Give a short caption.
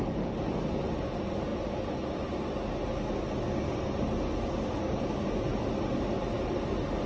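Yurikamome rubber-tyred automated guideway train running steadily, heard from inside the car.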